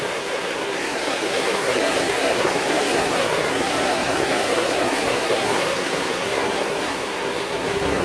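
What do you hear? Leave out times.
Ocean surf.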